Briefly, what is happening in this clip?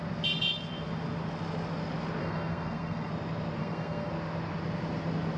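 Demolition excavator's six-cylinder Isuzu diesel engine running steadily while the boom and grapple are raised.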